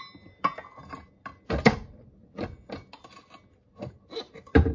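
Spatula scraping and knocking against a stainless steel stand-mixer bowl: a string of sharp metallic clangs, some ringing briefly, the loudest about two seconds in and near the end.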